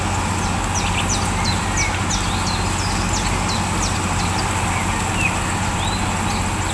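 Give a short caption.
A steady low hum, with small birds chirping in short calls here and there.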